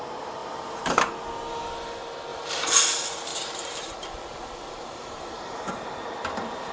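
Freshly roasted coffee beans poured from the BeanGo Cube X's drop tray into a metal bowl: a brief rattling rush about two and a half seconds in, the loudest sound, after a click as the tray is pulled out about half a second in. A steady hum from the roaster runs underneath, with a few light knocks as the tray is handled near the end.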